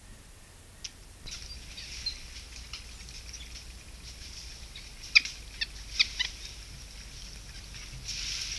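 Forest ambience picked up by a camera trap: a faint high hiss that starts about one and a half seconds in, with a few short, sharp high chirps or clicks, most of them bunched around the middle.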